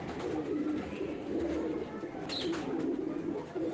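Domestic pigeons cooing, a continuous low, wavering coo, with a sharp click about two and a half seconds in.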